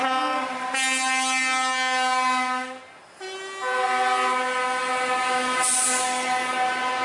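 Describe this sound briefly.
Truck air horns sounding long, loud multi-tone chords that change pitch several times.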